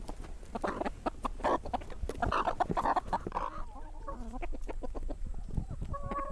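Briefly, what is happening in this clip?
A flock of hens clucking in short calls as they crowd round and peck at food on the ground.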